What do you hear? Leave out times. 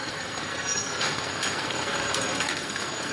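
Small 0-4-0 steam locomotive's steel wheels rolling slowly along ramp rails.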